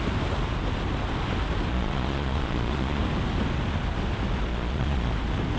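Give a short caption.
Car driving at expressway speed on a rain-wet road: steady tyre hiss and low rumble, with wind noise on the microphone.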